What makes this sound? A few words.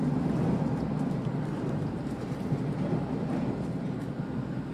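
boat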